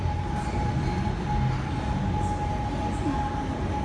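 Steady droning hum with a constant high whine running through it, unchanging throughout.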